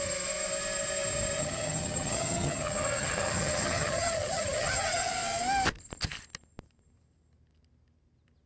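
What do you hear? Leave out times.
Small quadcopter's electric motors and propellers whining in flight, picked up by its onboard camera, the pitch wavering up and down with the throttle.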